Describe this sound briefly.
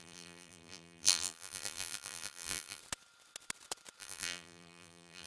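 Pieces of broken ceramic tile dropped into concrete formwork, clinking against one another: a few single knocks.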